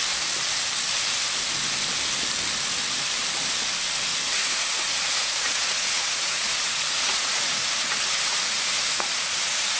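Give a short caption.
Sweet potato stems and onion sizzling steadily in hot oil as they are stir-fried in a pan, with a few faint taps of wooden utensils.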